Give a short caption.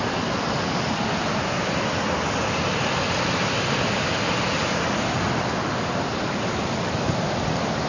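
Steady rush of river water pouring over a weir.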